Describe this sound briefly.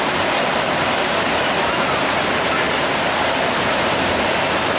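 Heavy rain pouring down steadily, an unbroken hiss of water falling onto leaves and surfaces.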